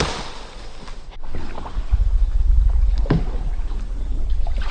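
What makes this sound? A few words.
footsteps, kayak paddle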